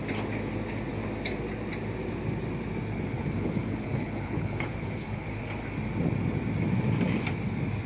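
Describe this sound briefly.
Caterpillar hydraulic excavators working: a steady diesel engine rumble with a few sharp clanks.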